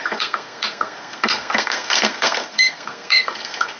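A string of light, separate clicks and taps, with two short high beeps about three seconds in.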